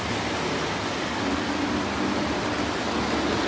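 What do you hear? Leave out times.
O gauge model diesel locomotive running on a test loop of track, a steady rolling hum of motor and wheels on rail that swells and fades several times as it comes round past the microphone.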